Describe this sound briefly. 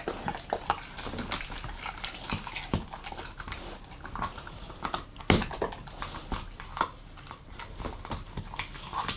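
A German Shepherd mix chewing and gnawing on a raw monkfish. It makes a steady run of irregular clicks and smacks.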